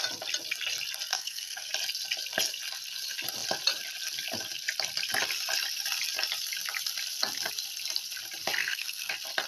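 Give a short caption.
Chicken pieces sizzling and crackling in hot cooking oil in a steel pot, with a steady hiss and many short pops and clicks as pieces go in.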